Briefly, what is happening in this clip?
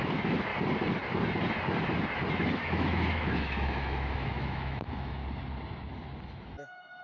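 WAP-5 electric locomotive's horn sounding as the Gatimaan Express passes at about 160 km/h, its pitch dropping as it goes by.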